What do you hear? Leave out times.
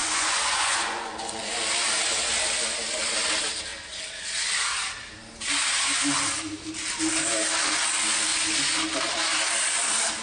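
Experimental live sound performance.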